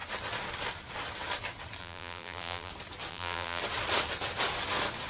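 Tissue paper rustling and crinkling as it is unfolded by hand, getting louder in the last couple of seconds.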